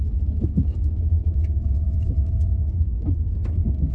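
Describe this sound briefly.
Car driving on a gravel road: a steady low rumble of engine and tyres, with scattered clicks of loose stones and a faint whine that comes and goes.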